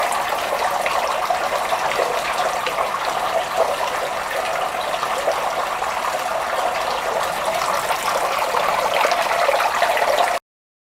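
Water running steadily into a concrete catfish fry tank with a continuous trickling splash: the tank's round-the-clock flow-through water supply. The sound cuts off suddenly near the end.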